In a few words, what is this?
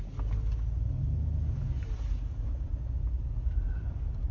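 car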